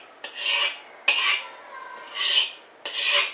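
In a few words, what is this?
wok scraping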